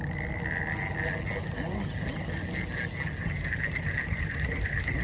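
Fishing reel being cranked in, a fast run of light clicks, over a low rumble of wind on the microphone and a steady high trill in the background.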